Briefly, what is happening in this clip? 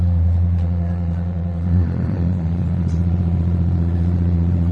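A 3000 class diesel-electric railcar's engine heard from on board, powering up as the train pulls away from a station.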